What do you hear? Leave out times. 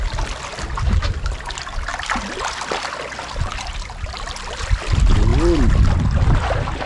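Shallow seawater trickling and splashing over a rocky reef flat as someone wades through it, with scattered small clicks.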